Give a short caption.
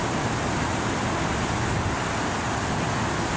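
Water gushing at high pressure from a sheared fire hydrant.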